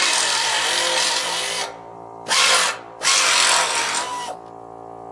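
Handheld power tool cutting a notch into the edge of a corrugated metal roofing sheet. It runs in three bursts, each a harsh hiss with a thin whine: one of nearly two seconds, a brief one, then one of about a second.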